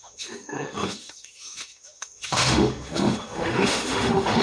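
Pigs grunting loudly and continuously, starting about halfway through after a quiet stretch with a few faint knocks.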